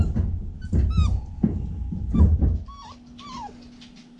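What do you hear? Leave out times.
Siberian husky puppy giving several short, high-pitched whines and yips. Dull thumps and rubbing come from the puppy pressing against the camera.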